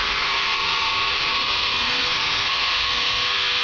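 Electric hair clippers running steadily with an even buzz, trimming the short hair at the nape of the neck.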